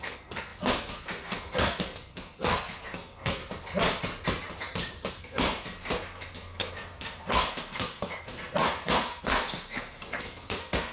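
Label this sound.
punching bag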